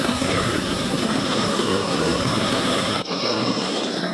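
Handheld disposable gas torch burning with a steady rushing hiss, its flame played into a bowl of leftover two-stroke oil residue. About three seconds in the low rumble cuts out abruptly, leaving a thinner hiss.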